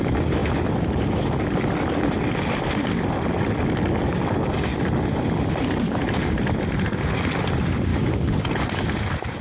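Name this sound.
mountain bike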